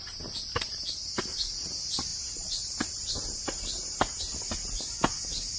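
A steady high-pitched insect chorus, with footsteps on a leaf-strewn trail of earth and log steps coming two or three times a second.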